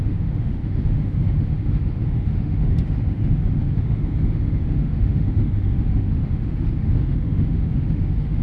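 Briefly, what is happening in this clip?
Steady low rumble of cabin noise inside a Boeing 777 descending on final approach: engines and airflow heard through the fuselage, unchanging throughout.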